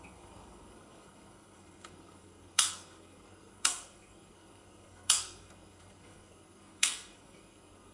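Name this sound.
light switch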